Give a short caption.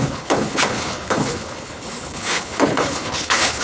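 Chalk tapping and scraping on a blackboard as numbers are written: about a dozen irregular sharp taps, with a few faint high squeaks.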